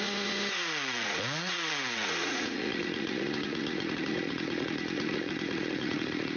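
Husqvarna 272 two-stroke chainsaw being revved, its pitch rising and falling in repeated throttle blips with the chain spinning. About two and a half seconds in it drops back to a steady idle with the chain at rest, and it cuts off suddenly at the very end as the engine is shut down.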